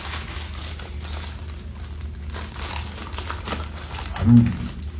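Paper taco wrapper crinkling and rustling in irregular bursts as it is unwrapped by hand, with a short vocal sound about four and a half seconds in.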